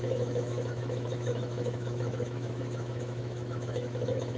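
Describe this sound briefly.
Steady low hum of a small motor, with a fainter steady higher tone above it.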